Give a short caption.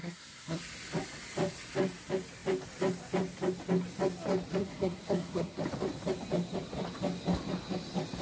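A pair of Quarry Hunslet narrow-gauge steam locomotives hissing steam from their open cylinder drain cocks.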